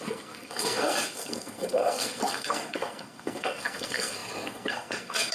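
Close-up eating sounds: thick noodles in black bean sauce being slurped and chewed in irregular wet bursts, with wooden chopsticks clicking against a ceramic bowl.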